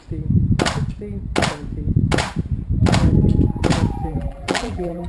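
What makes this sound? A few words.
airsoft rifle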